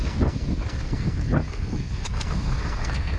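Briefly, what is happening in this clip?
Mountain bike descending a dusty, rocky trail at speed: wind buffeting the microphone over the tyres rolling on dirt, with frequent knocks and rattles as the bike hits bumps and rocks.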